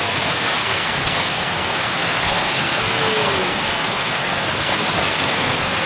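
Thermal-spring water pouring down from waterfall spouts in a steady rush. The rush cuts off abruptly near the end.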